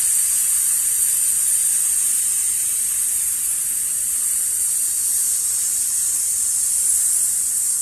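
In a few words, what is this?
hissing voice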